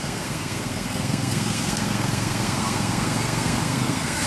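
Low, steady engine rumble of a passing motor vehicle, swelling about a second in and easing near the end.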